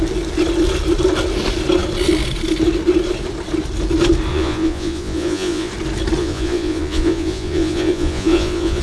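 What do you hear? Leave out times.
Cyclocross bike riding along a dirt forest trail: continuous rumble of tyres and the ride, with a steady hum and scattered clicks and rattles from the bike.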